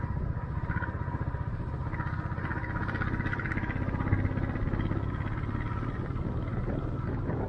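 A Royal Enfield Classic 350's single-cylinder engine runs steadily while the motorcycle is ridden along the road, with an even, quick pulsing. Tyre and wind noise are mixed in.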